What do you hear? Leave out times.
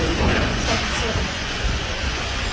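A car rolling slowly up and drawing to a stop, its engine and tyres a steady low rumble.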